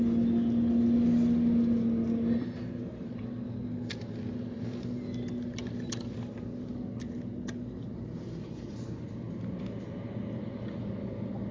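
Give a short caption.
A boat engine running steadily as a low hum.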